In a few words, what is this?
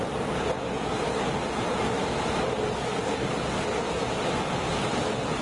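marine diesel engine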